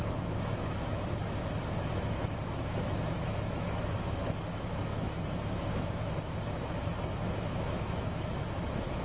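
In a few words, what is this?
truck engine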